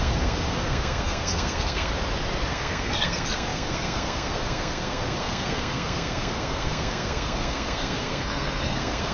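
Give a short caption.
Small rocky forest stream rushing and splashing steadily over stones.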